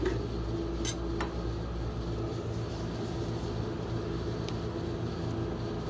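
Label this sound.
ice cream spatula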